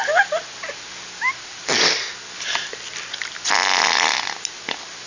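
Noise putty being squeezed and pressed with the fingers in its jar, letting out fart-like squelches: a short squeaky burst at the start, a smaller one about two seconds in, and a longer buzzy one near four seconds, followed by a sharp click.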